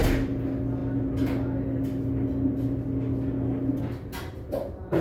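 Household knocks and clacks, like cabinet doors or drawers being opened and shut, several times. Under them a steady electrical hum runs and cuts off near the end.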